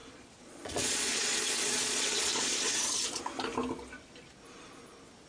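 Water tap running into a sink for about two and a half seconds, starting a little over half a second in, then shut off, with a few splashes as it stops.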